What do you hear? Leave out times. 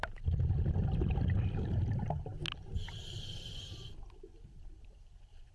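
Scuba diver breathing through a regulator underwater: a short hiss on each inhale.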